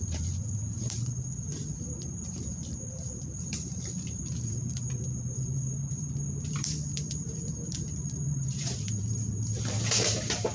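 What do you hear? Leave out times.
Wood campfire burning, with a steady low rush of flames and scattered sharp pops from the burning wood.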